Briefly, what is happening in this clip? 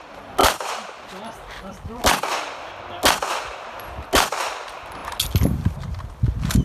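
Handgun shots fired at steel plate targets.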